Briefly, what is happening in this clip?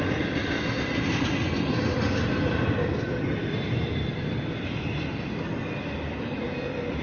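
Intermodal freight cars of a passing train at speed: a continuous rumble and rattle of steel wheels on the rails. Thin high squealing tones from the wheels run over it, and the sound swells and eases as cars go by.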